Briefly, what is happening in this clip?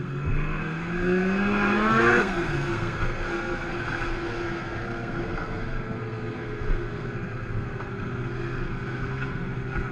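Turbocharged Arctic Cat M1000 snowmobile's two-stroke twin engine, ridden at a steady cruise.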